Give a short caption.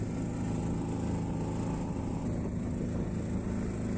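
Small boat's motor running steadily at constant speed, a loud, even drone with the splash and rush of water around the hull.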